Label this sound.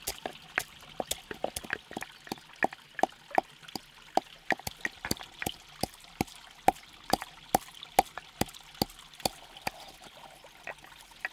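mortar and pestle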